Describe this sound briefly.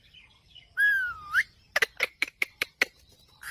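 Indian ringneck parakeets vocalising.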